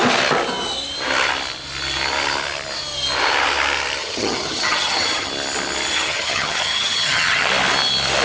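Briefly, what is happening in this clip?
Rave ENV electric radio-controlled helicopter in flight: a high motor and gear whine with the rotor blades whooshing, the pitch and loudness sweeping up and down over and over as it manoeuvres and passes.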